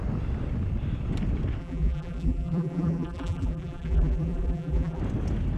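Heavy wind buffeting on the microphone of an FPV drone's onboard camera in fast forward flight: a loud, steady low rumble with no clear motor tone.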